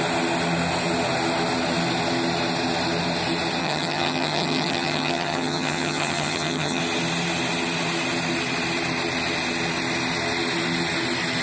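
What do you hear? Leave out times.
The turboprop engines of an ATR 72-600 run on the ground during an ATPCS test, giving a loud, steady propeller drone with a high turbine whine.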